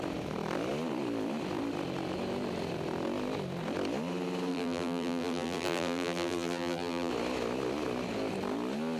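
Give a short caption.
Race quad (ATV) engine heard on board at racing speed, its revs rising and falling over and over as the rider accelerates and backs off through the corners, over a steady rush of wind and track noise.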